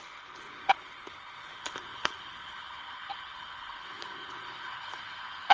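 Steady static hiss from a radio-telemetry receiver, with several irregular sharp clicks and snaps; the loudest comes about a second in and another near the end.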